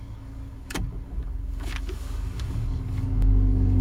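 Engine of a 1988 Dodge Raider heard from inside the cab as the truck pulls away, with a single click about a second in and the engine growing louder from about three seconds in.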